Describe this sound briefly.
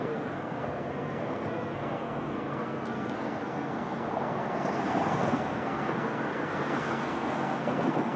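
Road traffic passing on the street beside a railroad crossing: a steady wash of tyre and engine noise.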